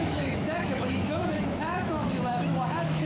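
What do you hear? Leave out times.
A field of race cars' engines running at once, many pitches overlapping and rising and falling as cars accelerate and pass.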